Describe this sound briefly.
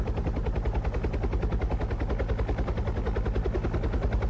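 Steady rotor noise: a fast, even low chopping over a low hum, unchanging in level throughout.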